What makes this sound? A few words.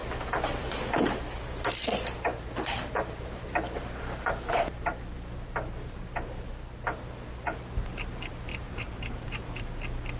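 clock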